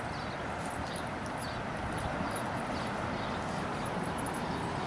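Footsteps on a concrete sidewalk: light, sharp clicks a few times a second over a steady hiss of street traffic.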